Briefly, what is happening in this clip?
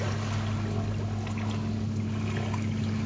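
A steady low motor hum.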